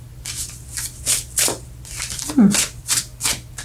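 A deck of tarot cards being shuffled by hand, in a string of short, quick strokes spaced unevenly across the few seconds.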